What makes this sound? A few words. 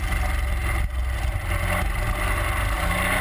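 boat motor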